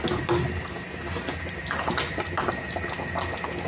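Lamb and potato curry bubbling and sloshing in an aluminium pot as a wooden spatula stirs it, with a few sharp taps of the spatula against the pot.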